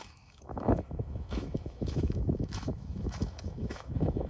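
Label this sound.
footsteps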